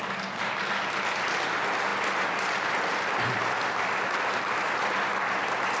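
Audience applauding, swelling about half a second in and then going on steadily.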